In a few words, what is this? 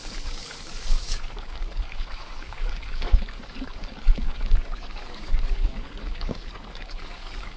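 water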